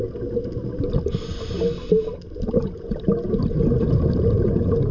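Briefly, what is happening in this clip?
Underwater sound at a dive.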